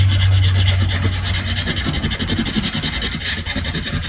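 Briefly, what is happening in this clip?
Wax crayon rubbing back and forth on paper as an area is coloured in: a faint, steady scratchy rubbing.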